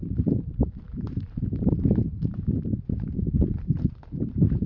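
Footsteps on a dirt bush track, close to the microphone, with a steady walking rhythm of about two steps a second.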